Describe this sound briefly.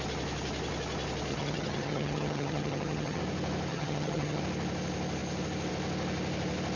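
Band sawmill machinery running steadily, a motor-like hum over a constant hiss.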